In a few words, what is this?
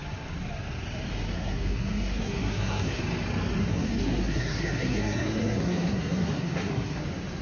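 traffic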